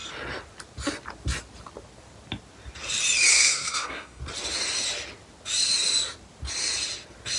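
Felt-tip alcohol marker rubbing on paper in about five scratchy strokes of roughly a second each, with a thin high squeal in several of them, a sign that the marker is starting to dry out.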